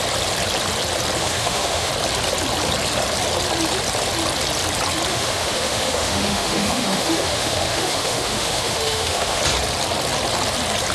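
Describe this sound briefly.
Small rock waterfall spilling into a koi pond: a steady splashing trickle of falling water.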